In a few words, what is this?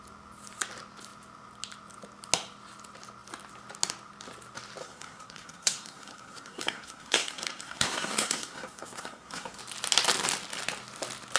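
plastic wrap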